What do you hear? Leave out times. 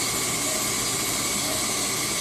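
Steady hiss of the Aquablation system's high-pressure saline waterjet running at treatment power, about 85%, during prostate resection.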